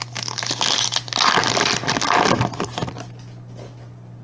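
Plastic crinkling and rustling as trading cards are handled and slid into a plastic card sleeve, loudest about one and a half seconds in and stopping after about three seconds.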